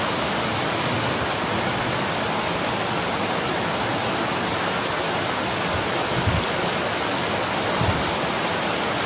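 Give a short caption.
Heavy rain falling steadily, a dense, even hiss that does not let up.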